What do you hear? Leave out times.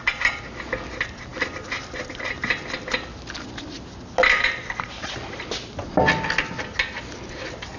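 Lug nuts being threaded onto the wheel studs by hand: light metallic clicks and rattles.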